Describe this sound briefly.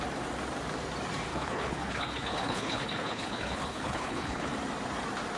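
Mine train roller coaster rumbling along its track, a steady roar of wheels on rail.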